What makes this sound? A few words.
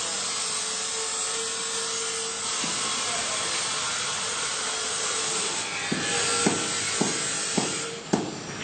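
workshop tool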